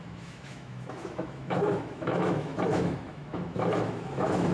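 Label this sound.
socket wrench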